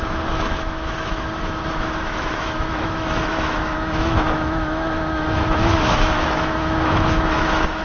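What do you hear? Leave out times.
RC flying wing's motor and propeller running with a steady whine, heard from a car key camera on board the plane, with turbulent wind buffeting the microphone.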